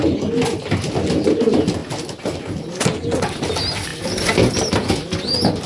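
Domestic pigeons cooing while they feed, with many small clicks of beaks pecking grain from wire feeders and a sharper knock about four seconds in. A few faint high chirps sound in the second half.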